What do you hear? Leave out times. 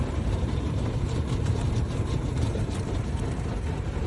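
Automatic car wash heard from inside the car's cabin: a loud, steady rumble of water spray and wash machinery coming through the car body.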